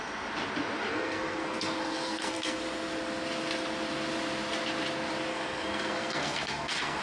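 HP Laser 135a laser printer printing a supplies status report page: a steady motor whine of several tones starts about a second in and stops near the end, with a scatter of sharp clicks from the paper path, the loudest about two and a half seconds in and near the end.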